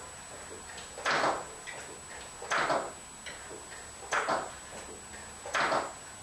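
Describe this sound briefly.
A 1967 VW Beetle's brake pedal is pumped over and over to bleed the brakes, with a short sound on each stroke.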